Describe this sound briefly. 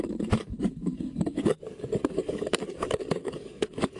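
Close-up handling noise on a GoPro camera lying on gravel.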